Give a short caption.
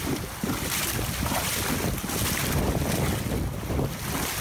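Horse hooves fitted with hoof boots splashing steadily through shallow creek water, with wind buffeting the microphone.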